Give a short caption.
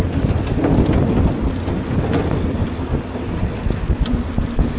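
Wind buffeting the microphone over the rolling rumble of an electric bike's tyres on a paved path.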